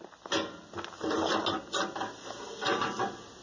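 Steel grates and tray of a barbecue grilling pit rattling and scraping as they are handled and slid, in several short bursts of metallic clatter.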